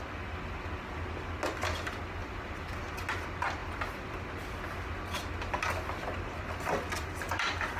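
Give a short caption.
Irregular clicks and knocks of parts being handled and fitted at a computer cart's monitor mount, a few sharper than the rest, over a steady low hum.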